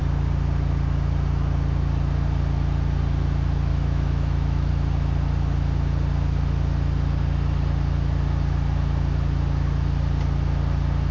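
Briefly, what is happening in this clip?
High-pressure drain jetter running steadily under load: an unbroken engine-and-pump drone with a hiss of water jetting through the hose into the drain pipe.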